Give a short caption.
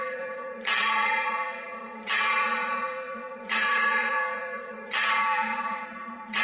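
A single large bronze church bell, bell I of a four-bell Gescher-cast peal, struck by its hammer while hanging still, not swung.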